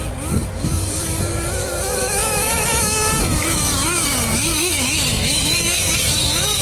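Traxxas Jato 3.3 nitro RC car's small two-stroke glow engine running under throttle, its high, buzzing pitch climbing about two seconds in, then wavering quickly up and down as the throttle is worked.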